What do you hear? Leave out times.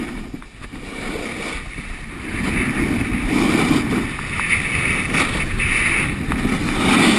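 Skis scraping and hissing over groomed snow through a series of turns.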